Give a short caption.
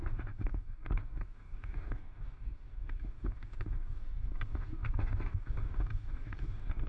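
Bicycle riding over a rough dirt-and-gravel road: wind rumbling on the camera's microphone, with constant rattling and crunching of tyres and frame over loose stones.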